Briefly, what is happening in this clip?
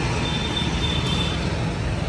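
Steady road-traffic noise with a low rumble.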